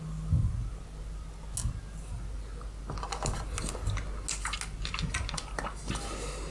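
Soft clicks and taps of a pen and clear plastic spirograph gears being handled: a felt-tip pen is picked up and set into a hole in the gear. There is a sparse click about one and a half seconds in, then a dense run of small clicks.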